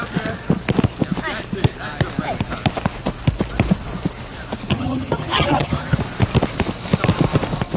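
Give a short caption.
Soccer balls struck by players' feet in a one-touch passing drill: a string of irregular sharp thuds, with faint voices of players and a steady high hiss behind them.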